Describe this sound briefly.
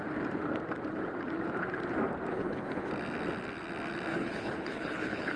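Bicycle rolling on a wet road in the rain: a steady hiss of tyres on wet pavement mixed with wind on the microphone.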